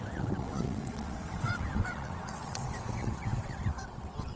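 A group of Canada geese calling with many short, repeated honks that overlap one another, over a low rumble.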